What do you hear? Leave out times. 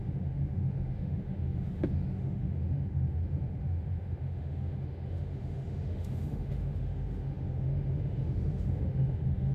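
Steady low rumble of a car driving in city traffic, engine and tyre noise.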